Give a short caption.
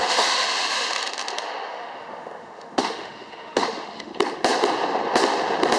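Mc-Boden 'Elite' fireworks firing a long run of shots: sharp bangs come in quick volleys, each trailed by a fading crackle of bursting stars, with short lulls between volleys.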